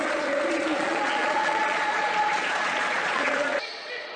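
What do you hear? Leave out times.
Basketball being dribbled on a gym floor amid players' and spectators' voices.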